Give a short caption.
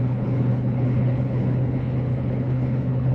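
In-cab road noise of a Ford F-350 on Mickey Thompson Deegan 38 mud tires (315/75R16) at road speed: a steady low tread hum mixed with the 7.3 Powerstroke diesel, over a constant road rush.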